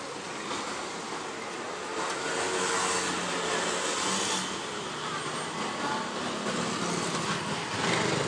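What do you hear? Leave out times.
Busy street ambience: steady traffic noise that swells and fades as vehicles pass.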